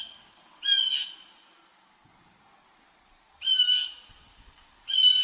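Blue jay giving four loud 'jay' calls in two pairs, each call about half a second long, with a pause of a couple of seconds between the pairs.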